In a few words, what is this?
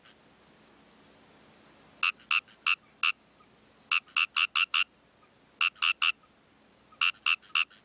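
frog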